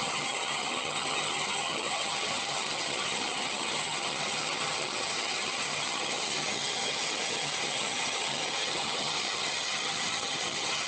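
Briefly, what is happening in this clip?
Hot air rework station blowing a steady hiss while it reflows the solder under a surface-mount coil.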